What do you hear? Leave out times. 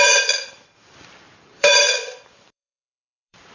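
Coins dropped one at a time into a stainless steel can, each landing with a sharp metallic clink that rings on briefly.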